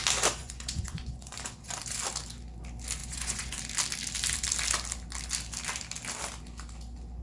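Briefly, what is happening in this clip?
Plastic card-pack wrapping crinkling and tearing as it is opened by hand, in irregular bursts of rustling.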